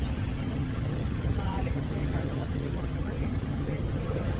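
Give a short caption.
Outdoor city street noise with a heavy low rumble of wind buffeting the camera microphone, and traffic underneath.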